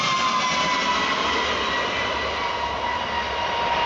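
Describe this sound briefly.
B-52 Stratofortress jet engines whining high-pitched as the bomber flies past.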